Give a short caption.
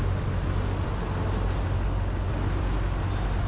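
Vehicle driving slowly on a paved road, heard from a camera mounted on its hood: a steady low engine hum with tyre and road noise.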